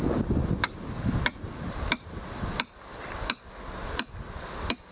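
Hand hammer striking a stone block in steady repeated blows, about one every two-thirds of a second, seven in all, each with a short metallic ring: stone being broken by hand. Wind rumbles on the microphone during the first second or so.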